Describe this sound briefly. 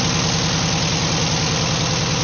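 UL Power UL520iS flat-four aircraft engine running steadily, turning a pusher propeller.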